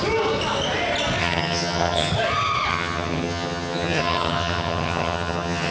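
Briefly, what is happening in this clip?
Basketball game in a large, echoing gym: a basketball bouncing on the hardwood floor, with players' voices calling out.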